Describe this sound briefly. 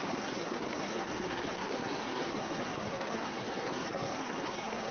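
V-22 Osprey tiltrotors hovering and landing in helicopter mode: a steady, loud rush of rotor and turbine noise with a thin high whine on top, swelling several times.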